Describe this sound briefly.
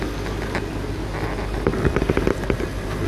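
Z scale model freight train with diesel locomotives and tank cars running on the layout: a steady faint whir with irregular sharp clicks of the small wheels passing over rail joints, coming in clusters.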